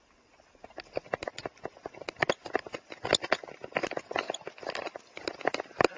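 Mountain bike clattering over a rough dirt trail: a quick, irregular run of knocks and rattles from the bike as it is ridden downhill, nearly quiet for about the first second.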